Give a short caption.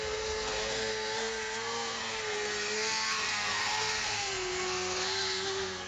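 Suzuki GSX 600 inline-four engine held at high revs during a burnout, the rear tyre spinning on the pavement.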